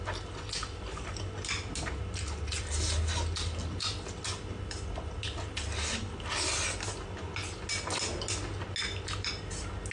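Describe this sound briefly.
Close-up eating sounds: wooden chopsticks tapping and scraping against a bowl in a run of scattered, irregular clicks, with chewing of boneless chicken feet in chili sauce.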